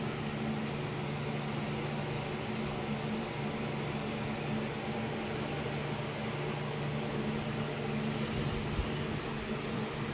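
A steady low mechanical hum with an even hiss, like a fan or appliance running, unchanging throughout.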